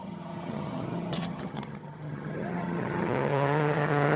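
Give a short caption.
4x4 SUV engine revving up and down again and again as it is driven under load through deep mud, growing louder as the vehicle comes close and passes.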